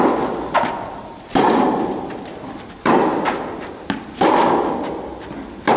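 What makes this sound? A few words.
tennis ball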